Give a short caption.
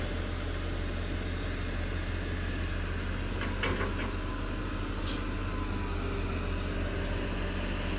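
Diesel engines of a Volvo EC210B LR and a Hitachi ZX200 excavator running steadily with a low hum, broken by a few short knocks and clanks.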